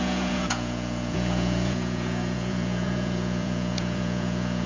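Steady drone of running workshop machinery, with two light ticks: one under a second in, one near the end.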